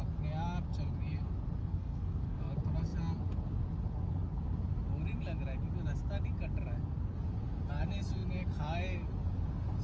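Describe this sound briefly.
Steady low road and engine rumble inside a Toyota SUV cruising at highway speed, about 118 km/h, under a man's talking.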